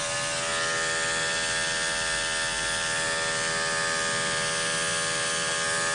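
Corded electric pet clippers running with a steady hum while shaving a cat's heavily matted coat down close to the skin.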